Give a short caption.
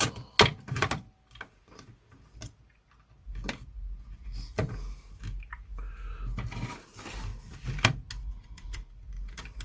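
Small screws and a circuit board being handled and fitted into a plastic enclosure: irregular clicks, taps and knocks.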